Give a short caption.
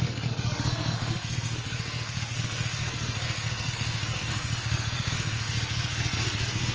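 A 2020 Kawasaki Ninja ZX-10R's inline-four engine idling steadily through a Yoshimura R-11 aftermarket exhaust, with no revving. The level changes abruptly a few times.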